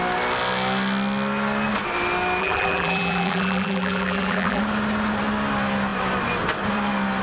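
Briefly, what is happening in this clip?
Porsche 997 GT3 Cup race car's flat-six engine at racing speed, heard from inside the cabin. The revs climb and drop again and again through gear changes and braking for corners. A thin high whine rises and falls with them.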